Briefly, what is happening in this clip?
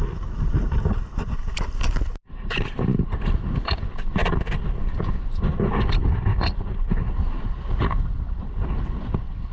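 150 hp outboard motor running on a small fishing boat pounding through rough sea.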